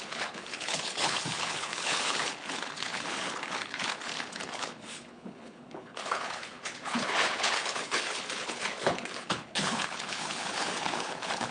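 Packing paper crinkling and rustling as paper-wrapped dishes and glasses are handled and pressed into a cardboard dish barrel box, in irregular bursts with a short lull partway through. It goes quiet for about the last second.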